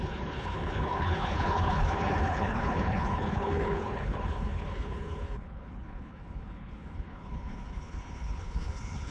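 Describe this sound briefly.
A train moving through a station, with a steady low running rumble.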